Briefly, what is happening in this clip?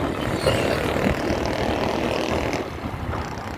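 A motorcycle running steadily on the road, its engine drone mixed with wind and road noise, with other motorcycles and tricycles in traffic nearby.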